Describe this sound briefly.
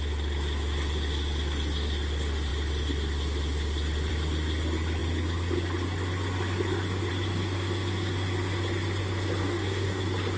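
Borewell drilling rig's engine running steadily.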